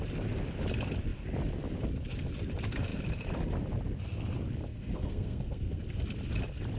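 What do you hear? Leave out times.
Mountain-bike descent heard from a camera on the rider: steady wind rush on the microphone with tyres rolling over a gravelly dirt trail and many short clicks and knocks as the hardtail cross-country bike rattles over bumps.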